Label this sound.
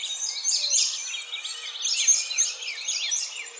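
birds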